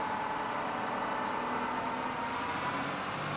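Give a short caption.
Compound-turbocharged Cummins diesel in a Dodge Ram Mega Cab making a chassis dyno pull.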